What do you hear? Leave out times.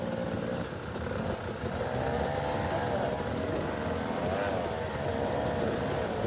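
Two-stroke enduro dirt bike climbing a steep rocky hill, its engine revving up and down again and again as the rider works the throttle for grip.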